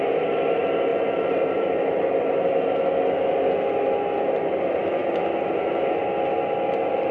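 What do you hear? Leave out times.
Three-rail O-scale model freight train rolling past: a steady running noise of metal wheels on the track and the cars' rumble.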